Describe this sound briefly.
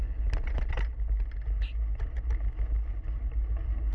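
Wind and road noise on a handlebar-mounted GoPro riding fast over a dirt trail: a steady heavy rumble, with scattered sharp clicks and rattles from the bike.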